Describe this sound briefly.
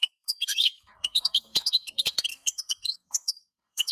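European goldfinch twittering: fast runs of high chirps and trills with short pauses between them.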